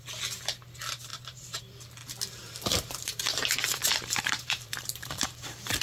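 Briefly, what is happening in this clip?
Thin plastic packaging bag crinkling and tearing as it is handled and opened.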